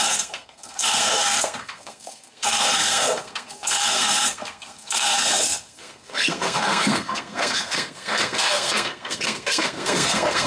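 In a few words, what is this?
ratchet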